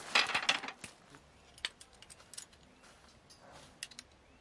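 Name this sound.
metal hook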